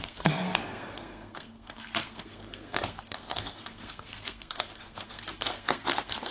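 Packaging crinkling and rustling as it is handled and unwrapped, with many irregular crackles.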